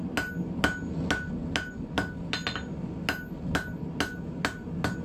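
Blacksmith's hand hammer striking a red-hot 10 mm round steel bar on the anvil at about two blows a second, each with a short metallic ring, as the end is forged into an eight-sided taper.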